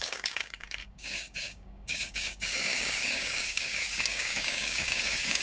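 Aerosol spray paint can spraying: a few short bursts of hiss, then a steady spray from about two and a half seconds in.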